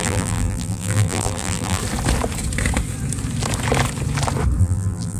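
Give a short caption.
Water sloshing and splashing in a bucket as hands swirl it and work a handmade slab of soft red dirt that is crumbling under water, with a steady run of small crackles.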